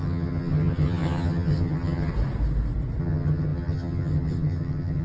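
Steady low road and engine rumble of a moving car, heard from inside its cabin.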